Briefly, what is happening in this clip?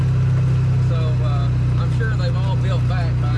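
Engine of a Polaris 500 Crew side-by-side running as it drives along a wooded trail, a steady low drone that steps up and down in pitch a few times with the throttle.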